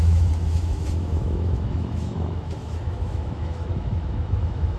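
Cessna 208B Grand Caravan's single turboprop engine and propeller droning as the plane climbs away, fading steadily over a few seconds.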